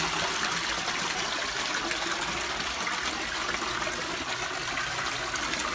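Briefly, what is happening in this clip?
Steady trickle of running water into a garden pond.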